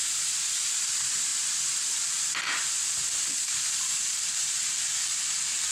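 Chana dal and grated cauliflower sizzling steadily in a frying pan while chopped tomatoes are stirred in with a wooden spoon, with one sharp knock about two seconds in.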